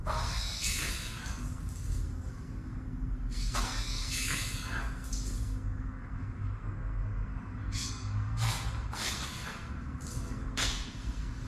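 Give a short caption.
Homemade water-methanol injection kit being test-sprayed: several bursts of hissing spray from its jet.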